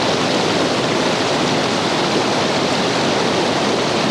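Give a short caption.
Whitewater rapids rushing steadily over boulders, with the creek running at about 1820 cfs. It makes a loud, unbroken wash of water noise.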